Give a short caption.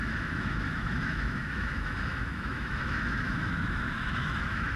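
Wind buffeting the microphone of a GoPro on a mountain bike rolling along asphalt, a steady low rumble with a steady higher hum running through it.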